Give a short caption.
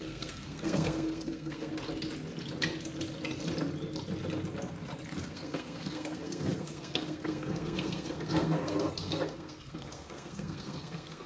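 Kitchen tap running into a stainless-steel sink as a cabbage, a knife and spring onions are rinsed under the stream, the water splashing unevenly as they are turned in it, with an occasional knock.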